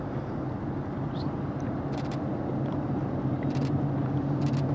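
Motorboat engines running steadily at towing speed, a constant low drone over water and wind noise, with a few faint high clicks in the second half.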